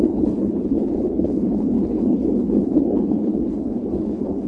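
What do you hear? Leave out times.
Steady, dense underwater rushing noise with a gurgling quality, even throughout and without any distinct events.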